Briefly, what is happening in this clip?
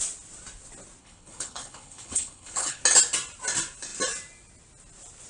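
Metallic clinking and rattling of hard objects being handled.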